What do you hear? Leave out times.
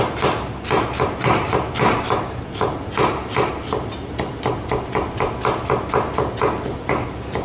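Chef's knife finely slicing a red onion on a plastic cutting board.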